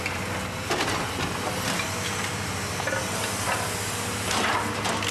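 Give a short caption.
Caterpillar 330B L high-reach demolition excavator tearing into a house with its sorting grab: the diesel engine and hydraulics run steadily while timber and masonry crunch and splinter over and over.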